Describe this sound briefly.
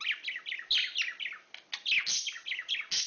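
Budgerigars chattering and warbling rapidly while mating.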